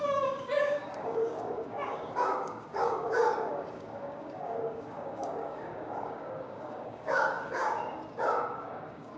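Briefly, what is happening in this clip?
Shelter dogs barking in bouts.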